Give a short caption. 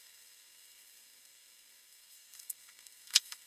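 Scattered light taps, clicks and rustles of books, magazines and papers being picked up and stacked on a wooden dresser, over a steady faint hiss. The clicks come in clusters.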